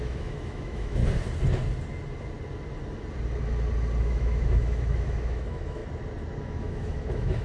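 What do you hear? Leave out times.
Interior sound from the upper deck of a Dennis Trident double-decker bus under way. A deep engine and road drone swells and eases several times as the bus pulls and slows.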